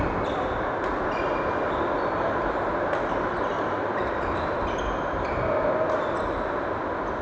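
Badminton play on a wooden court: short squeaks of shoes on the floor and a few sharp racket hits on the shuttlecock, over a steady loud rushing background noise.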